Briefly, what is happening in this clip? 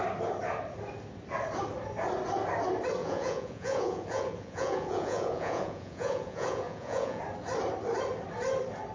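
Many dogs in a shelter kennel barking and yipping, on and on without a break.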